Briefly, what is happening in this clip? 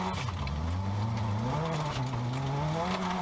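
Turbocharged 16-valve Seat Ibiza stock-car engine heard from inside the cabin, racing hard: the revs climb and drop again and again as the driver accelerates, shifts and lifts for the corners, over a steady noise of tyres running on dirt.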